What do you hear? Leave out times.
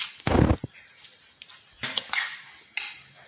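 Metal spoon scraping and clinking against a stainless steel plate while mixing a mashed banana, grated coconut and sugar filling: a string of separate scrapes.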